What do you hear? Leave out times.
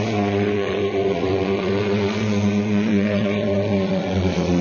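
Motor vehicle engines running, a continuous drone whose pitch slowly rises and falls as the vehicles pass along the road.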